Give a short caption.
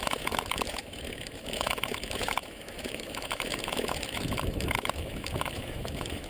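Mondraker Kaiser downhill mountain bike riding fast over a loose gravel trail: tyres crunching on stones, with constant rattles and knocks from the bike and low wind rumble on the microphone.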